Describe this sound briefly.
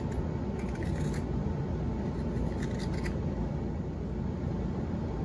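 A hand-held carving blade paring shavings from a pine spoon.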